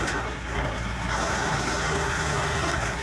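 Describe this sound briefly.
Bobcat E35 mini excavator's diesel engine running steadily while its Baumalight CXC530 hydraulic mower cuts through woody brush.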